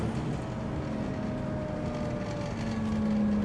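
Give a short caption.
Dennis Trident 2 bus engine heard from inside the saloon, pulling hard through its 4-speed ZF automatic gearbox.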